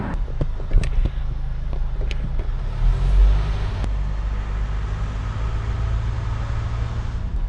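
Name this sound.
wind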